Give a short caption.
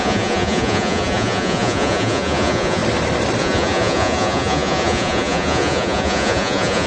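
Caterpillar 320D excavator's diesel engine running steadily, heard close up at the main hydraulic pump.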